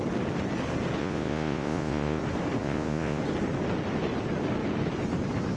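Wind blowing across the camera microphone: a loud, steady rushing noise with no breaks.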